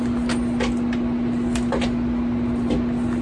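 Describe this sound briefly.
Light plastic clicks and taps as the power cord is wound around the base of a Steamfast SF-727 mini travel steam iron: a handful of scattered ticks.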